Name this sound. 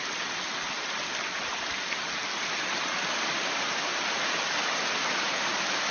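stream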